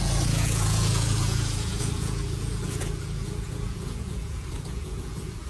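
A motor vehicle passing close by on a wet road: engine and tyre hiss swell to a peak about a second in, then fade away.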